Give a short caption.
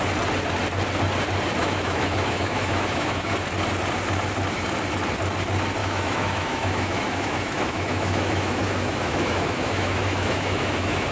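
High-speed automatic assembly lines for 08B roller chain running: a dense, steady metallic clatter of the assembly machines and moving chain, over a low steady hum.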